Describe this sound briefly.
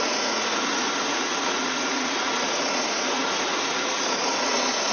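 Small benchtop wood lathe's motor running steadily with the wooden workpiece spinning.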